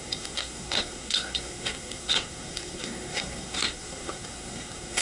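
A small, tarnished fire steel from a survival tin being struck with a metal striker: about half a dozen short, sharp scrapes at uneven intervals.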